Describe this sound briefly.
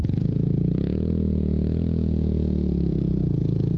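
2004 Yamaha YFZ450 quad's single-cylinder four-stroke engine being revved up and down over and over as it is ridden on ice and snow. Short hissing bursts of snow sprayed by the tyres come and go.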